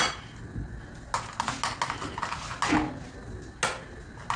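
A spoon stirring a thick yogurt and red chilli marinade in a glass bowl, clinking and knocking against the glass in irregular clicks.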